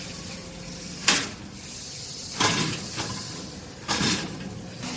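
Steel cabinet drawer and its ball-bearing slides being handled: a sharp metal knock, then a longer sliding clatter of about half a second, then another knock.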